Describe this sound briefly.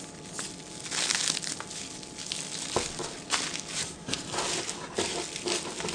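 Plastic cling wrap crinkling and rustling as it is rolled tightly around a chicken breast and its ends are twisted, with many short sharp crackles.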